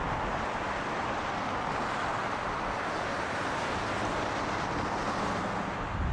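Jet noise from the Airbus A330neo's Rolls-Royce Trent 7000 engines on final approach: a steady rush that grows slightly louder. Wind buffets the microphone, with a low gust near the end.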